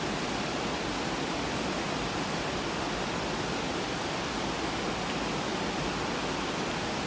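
Steady rush of running water, an even hiss that holds at one level without gusts or breaks.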